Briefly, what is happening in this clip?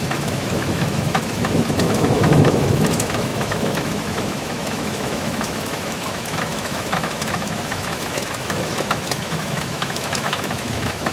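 Thunderstorm.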